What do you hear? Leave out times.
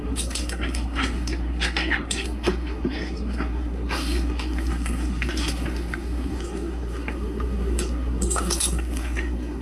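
Two dogs play-fighting.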